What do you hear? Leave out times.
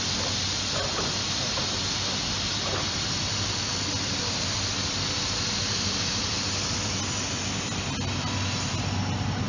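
2005 Kaeser ASD 32T rotary screw air compressor running: a steady low hum under a loud rush of air.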